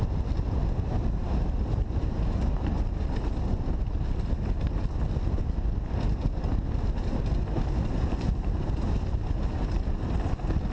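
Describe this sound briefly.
Steady wind noise on the microphone of a camera riding on a Trek Fuel EX 8 full-suspension mountain bike descending a dirt singletrack at speed, with tyre rumble and small irregular clicks and rattles from the bike over the bumps.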